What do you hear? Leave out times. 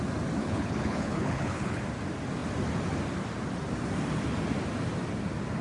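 Ocean surf breaking and whitewater washing up the beach: a continuous low rumble of waves.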